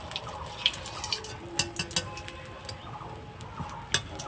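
Scattered light clinks and taps of a metal slotted spoon against a steel kadai and bowl, the loudest about three and a half seconds in.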